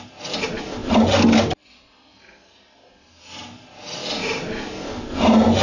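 N-scale model train coaches rolling over track on a wooden layout: a rough rubbing rumble with a low hum underneath. It swells twice and cuts off sharply each time.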